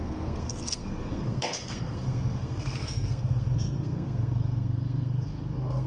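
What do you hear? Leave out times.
Butcher's knife cutting and scraping through camel shoulder meat and along the rib bones, with scattered sharp clicks of the blade on bone, over a steady low hum.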